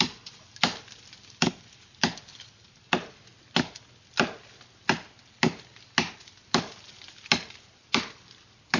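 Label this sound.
hoe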